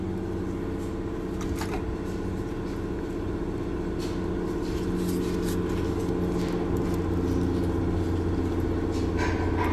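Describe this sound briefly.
Steady low machine hum with several held pitches, like a running engine or motor.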